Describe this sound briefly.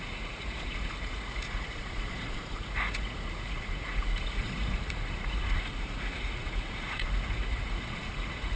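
Water rushing and splashing along the hull of a Hunter 18 sailboat under way, with a low rumble of wind on the microphone.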